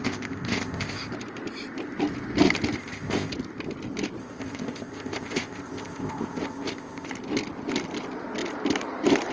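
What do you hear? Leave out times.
Electric mobility scooter rolling along a concrete sidewalk, its body and tiller rattling with frequent irregular knocks and clicks as the wheels run over the cracks and slab joints.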